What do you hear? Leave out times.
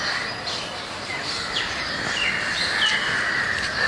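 Outdoor ambience: scattered short bird chirps over a steady low background rumble.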